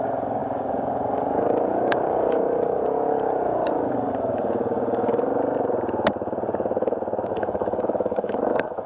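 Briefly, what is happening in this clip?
2007 Suzuki DR-Z400S single-cylinder four-stroke engine running as the dirt bike is ridden, its note rising and falling with the throttle, with a few sharp clicks now and then.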